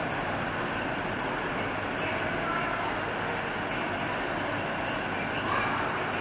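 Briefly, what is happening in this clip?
Steady background noise with faint voices in it.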